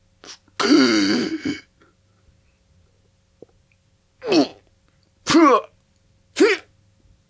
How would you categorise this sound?
Sound effects > Human sounds and actions